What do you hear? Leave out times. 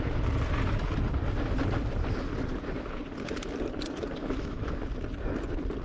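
Wind rushing over the microphone while an Evil Insurgent mountain bike rolls fast down a dirt bike-park trail, its tyres on the dirt and the frame rattling.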